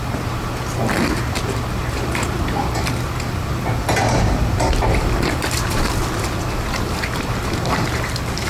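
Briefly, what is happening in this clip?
Scattered light clicks and rattles from an LED headlamp knocking against the camcorder.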